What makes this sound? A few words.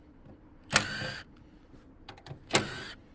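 impact driver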